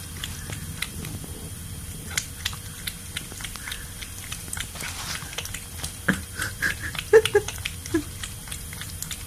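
Siamese cat lapping water: faint, irregular wet clicks of its tongue, with a few short louder sounds about six to eight seconds in.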